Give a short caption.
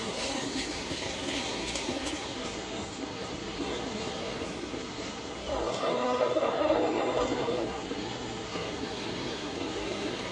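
Norfolk Southern AC44C6M freight locomotive's horn sounding in long blasts.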